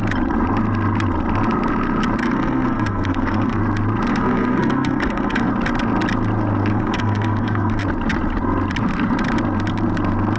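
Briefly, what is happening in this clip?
Enduro dirt-bike engine heard from the bike itself, its pitch rising and falling as the throttle opens and closes.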